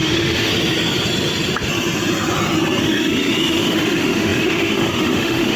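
Steady roadside traffic din, with a single sharp click about one and a half seconds in.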